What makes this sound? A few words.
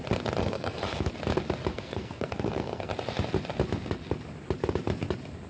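fireworks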